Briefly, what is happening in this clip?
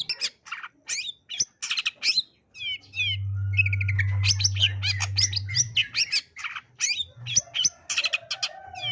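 Long-tailed shrike (cendet) singing a fast, varied run of chattering notes and trills packed with mimicked calls of other birds.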